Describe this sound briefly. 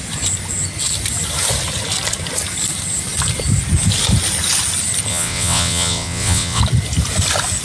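Hands groping for fish in a shallow muddy puddle, sloshing and splashing the water at irregular moments.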